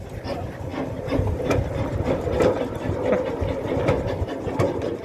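Steam locomotive moving off slowly after being turned, with a low rumble and irregular mechanical clanks and clicks.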